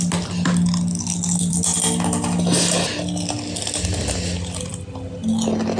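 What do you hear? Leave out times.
Walkers potato crisps being crunched and chewed close to the microphone.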